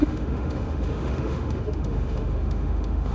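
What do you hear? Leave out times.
Freight train tank cars rolling across a level crossing with a low steady rumble.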